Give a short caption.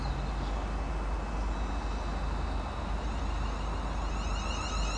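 Class 350 Desiro electric multiple unit approaching.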